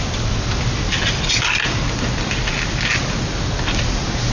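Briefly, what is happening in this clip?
Small handling sounds of paper-crafting at a table: irregular short clicks and rustles of card, paper and small tools, with a few slightly longer scrapes.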